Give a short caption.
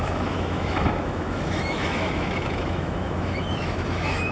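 A steady low engine drone under an even wash of outdoor noise.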